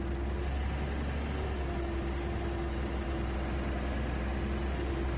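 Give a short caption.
Tractor engine running steadily while towing another tractor on a rigid tow bar.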